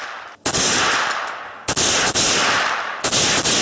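Three gunshots about a second and a half apart, each trailing off in a long echo, fired at homemade copper oxide and aluminum powder exploding targets that fail to go off.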